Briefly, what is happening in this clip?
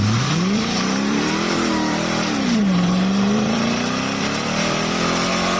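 Mercedes-AMG sedan engine revved hard in a burnout: the revs climb.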